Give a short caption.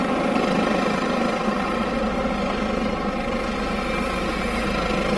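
Twin-engine Eurocopter EC145 T2 (Airbus H145) helicopter flying overhead with a steady rotor beat and turbine sound.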